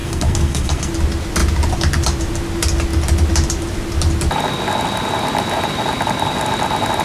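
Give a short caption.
Fast typing on a laptop's built-in flat-key keyboard.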